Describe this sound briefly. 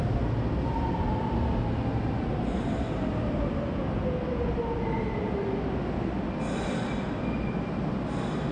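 Kobe Municipal Subway Seishin-Yamate Line train pulling into an underground station and braking to a stop. Its running noise grows as it arrives, and its motor whine falls steadily in pitch as it slows.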